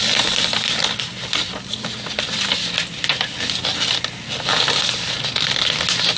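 A sheet of paper being folded and creased by hand: irregular crinkling with many small sharp crackles and snaps of the paper.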